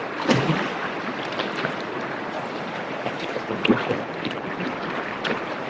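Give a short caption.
Fast river water rushing steadily over rocks, with a few faint short ticks.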